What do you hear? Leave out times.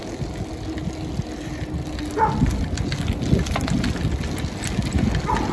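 Rumble of a bicycle ride on an asphalt street, mostly wind and movement noise on the microphone.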